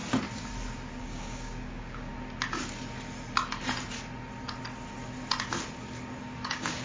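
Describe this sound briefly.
Light, irregular clicks of buttons being tapped on the handheld remote of an Air Swimmers remote-control flying shark, over a steady faint hum.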